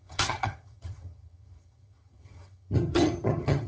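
Kitchen handling noises as used ingredients are put away: a sharp knock about half a second in, then a louder clatter and bump lasting about a second, starting about three seconds in.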